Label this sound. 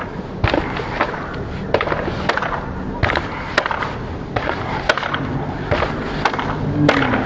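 pogo stick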